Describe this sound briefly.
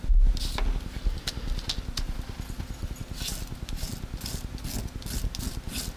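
Art supplies being handled on a desktop: scattered clicks and taps with a few dull knocks.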